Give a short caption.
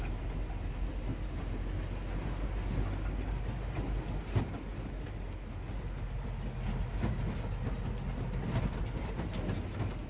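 Old dump truck heard from inside its cab while driving over a rough dirt track: a steady low engine rumble under constant rattling and knocking from the cab and body.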